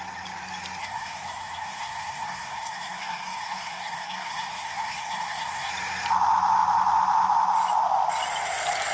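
Electric drive motors of a Huina radio-controlled toy excavator whining steadily as it crawls on its tracks through snow, getting louder about six and a half seconds in.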